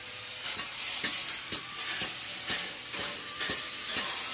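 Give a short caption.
Stick (arc) welder crackling and hissing as steel rods of a frame are welded at their joints, with many sharp ticks and taps.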